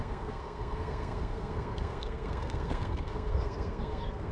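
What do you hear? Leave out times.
Steady wind rush on the camera's microphone of a moving bicycle, with road noise of gravel-bike tyres rolling on tarmac.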